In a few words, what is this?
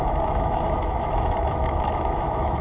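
wind noise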